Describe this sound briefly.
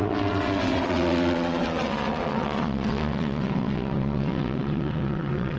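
A formation of North American T-6 Texan aerobatic planes with radial engines and propellers, droning loudly overhead.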